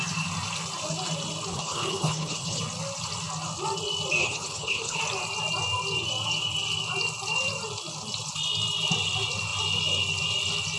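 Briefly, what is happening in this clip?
Steady kitchen hiss, like running water or food sizzling in a pan, with a low steady hum underneath and scattered sharp clinks of metal utensils against pans.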